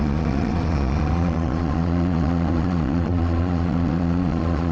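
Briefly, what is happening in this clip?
Ursus 1224 Turbo tractor's six-cylinder turbocharged diesel engine running under way, heard from the cab.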